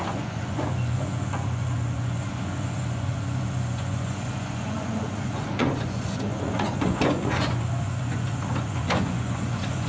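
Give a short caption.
Excavator diesel engine running steadily under hydraulic load while its Hydremag RM hydraulic scrap shear cuts through the steel members of a truss.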